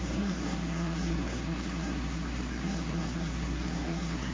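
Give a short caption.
Steady electrical hum with a layer of hiss, unchanging throughout, with no other sound.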